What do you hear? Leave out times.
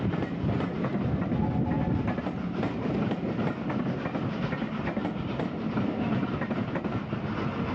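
LNER A4 Pacific steam locomotive passing with its train.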